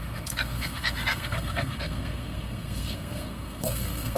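Corgi–Chihuahua mix dog panting in short breaths, with one sharp knock near the end.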